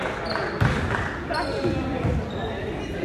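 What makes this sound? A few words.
basketball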